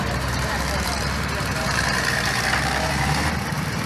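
Gravely tractor engines running steadily under background voices. The lowest part of the engine sound drops away shortly before the end.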